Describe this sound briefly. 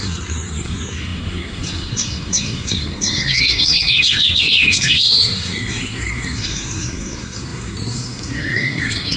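Small birds singing.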